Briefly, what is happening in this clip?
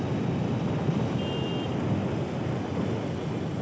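A moving vehicle's steady rush of wind and road noise, with engine hum that rises and falls slightly.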